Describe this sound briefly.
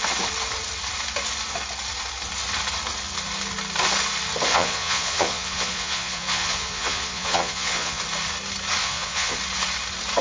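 Fried rice sizzling in oil in a hot wok while a wooden spatula stirs it, with frequent scrapes and light knocks of the spatula against the wok's sides.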